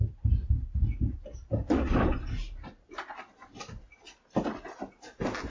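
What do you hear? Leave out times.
Irregular thumps, knocks and scuffles of people hurrying down stairs and across a carpeted room.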